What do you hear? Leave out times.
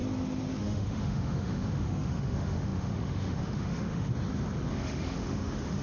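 Daihatsu Ayla's 1.0-litre three-cylinder engine and tyre noise heard from inside the cabin while driving: a steady drone with a few brief rushes.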